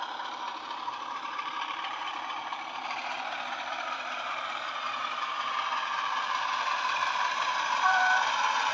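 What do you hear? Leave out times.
Heljan OO gauge Class 33 model's DCC sound decoder playing the Sulzer diesel engine through the model's small speaker, growing louder as the locomotive approaches, with the rattle of the model's wheels and wagons on the track.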